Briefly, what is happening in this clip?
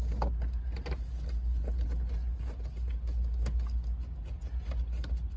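Plastic triple gauge pod being pressed and seated onto the dashboard: scattered clicks and knocks.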